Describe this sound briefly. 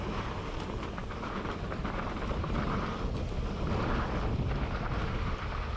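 Wind buffeting the microphone of a camera on a mountain bike riding fast down a dirt trail, a loud steady rush, with rumble and occasional sharp knocks and rattles from the bike going over rough ground.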